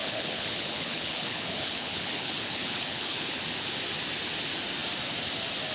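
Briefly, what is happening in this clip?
Waterfall: white water pouring down a rocky cascade, a loud, steady, even rush.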